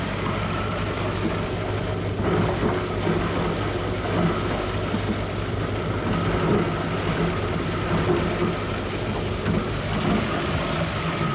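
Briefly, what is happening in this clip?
Electric cow-dung powdering machine running with a steady motor hum.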